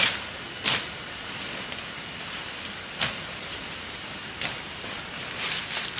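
Fern fronds and leafy undergrowth rustling and swishing in several short, sharp bursts as a person pushes through and grabs at the plants, the loudest near the end, over a steady background hiss.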